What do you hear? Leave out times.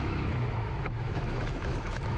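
Honda CG 125 motorcycle's single-cylinder four-stroke engine running steadily with a low rumble.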